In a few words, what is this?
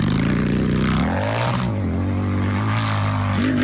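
motorcycle engine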